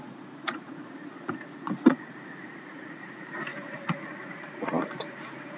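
Scattered keystrokes on a computer keyboard: about nine single clicks, irregularly spaced, over a faint steady hiss.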